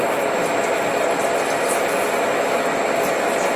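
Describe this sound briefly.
Metal-working lathe running steadily, its spindle and gear drive whirring as a metal hub is turned.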